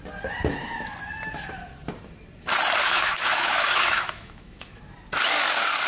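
Ingco RGH9528 950 W rotary hammer running with no bit and no load in two short trigger pulls, each a second or two long and loud. Before the first run, a rooster crows once.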